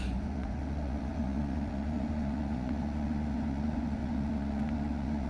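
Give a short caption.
Komatsu PC200 excavator's diesel engine running steadily.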